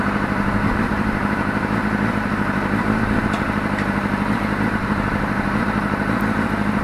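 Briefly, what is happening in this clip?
Honda CBR600RR's inline-four engine idling steadily.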